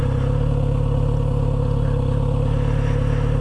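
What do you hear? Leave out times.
Motorcycle engine running at steady low revs, with no revving up or down, and faint intermittent clicks over it.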